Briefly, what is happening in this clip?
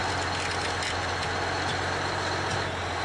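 Komatsu D475A crawler bulldozer's large diesel engine running steadily under a steady high whine.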